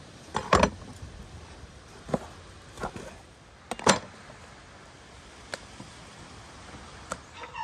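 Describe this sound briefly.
A large knife chopping a lamb carcass on a wooden table.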